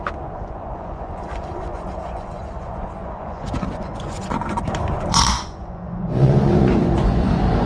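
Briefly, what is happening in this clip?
Hands working the controls and fittings of a small inverter generator that is not yet running.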